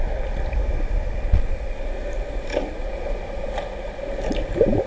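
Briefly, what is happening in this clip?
Underwater noise picked up by a camera in its waterproof housing.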